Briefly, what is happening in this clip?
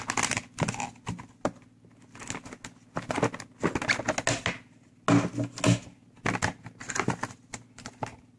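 A white plastic VHS clamshell case being pried open and the cassette pulled out of it.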